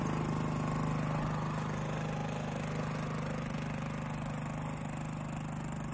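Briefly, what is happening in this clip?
Walk-behind tractor's small petrol engine running steadily under load as it tills furrows in soil.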